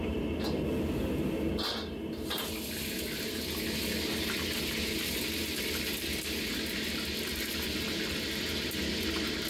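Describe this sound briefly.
High-flame gas wok burner running with a steady rush under a carbon-steel wok.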